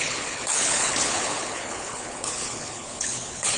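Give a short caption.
Badminton rally.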